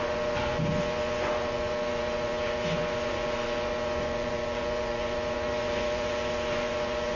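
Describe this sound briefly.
Steady electrical mains hum in the room, with a few faint, brief swishes from a car hood being wiped down with glass cleaner and a towel.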